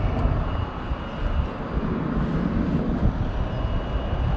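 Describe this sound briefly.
Motorcycle engine idling with a steady low rumble, mixed with the rumble of motorway toll-plaza traffic.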